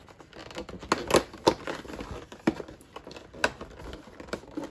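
Cardboard advent-calendar door being prised with fingernails and torn open along its perforations: scratchy crinkling of card with several sharp clicks and snaps.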